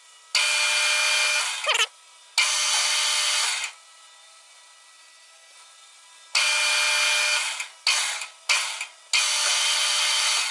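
Metal lathe's spindle motor running in several short runs of about a second and a half, each starting and stopping abruptly with a whine, as a single-point threading tool takes very light passes to bring an M18 x 1.0 external thread to depth.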